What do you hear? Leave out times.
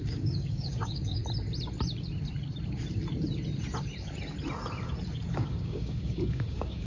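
Small birds chirping and singing over a steady low outdoor rumble.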